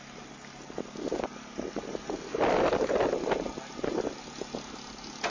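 Suzuki Samurai 4x4 engines running at idle, with a louder rushing burst from about two and a half to three and a half seconds in.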